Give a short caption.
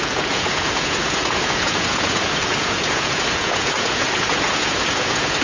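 Heavy rain falling steadily, with many single drops ticking sharply close by.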